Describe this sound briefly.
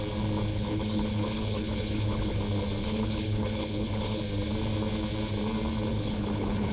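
Small motors of the radio-controlled craft that carries the camera running steadily: a hum with a fixed pitch and a hiss over it.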